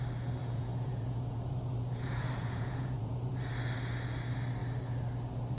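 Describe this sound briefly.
A sleeping person breathing slowly and audibly, about four breaths in a steady rhythm, over a steady low electrical hum.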